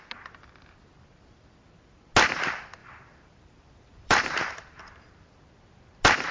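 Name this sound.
rifle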